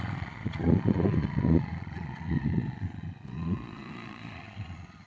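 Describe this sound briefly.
Hero Honda Splendor's single-cylinder four-stroke engine running as the motorcycle is ridden past on its test run after a clutch plate repair.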